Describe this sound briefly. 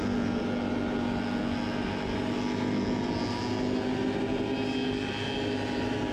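Two-stroke Honda Dio scooter engine running steadily at cruising speed, with wind rushing over the microphone.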